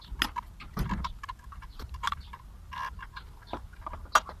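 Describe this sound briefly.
Scattered light clicks and clinks of a Tokico brake caliper and its pads being handled and fitted over a motorcycle's front brake disc.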